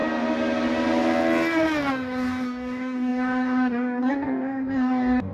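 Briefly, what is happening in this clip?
Rally car engines at high revs approaching on the stage.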